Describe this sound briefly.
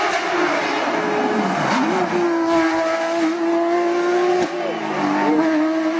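Porsche 911 GT3 RS rally car's flat-six engine running at high revs under full throttle.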